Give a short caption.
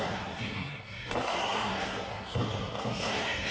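Squash rally: the ball struck by rackets and thudding off the court walls in irregular hits, with brief high squeaks of shoes on the wooden court floor.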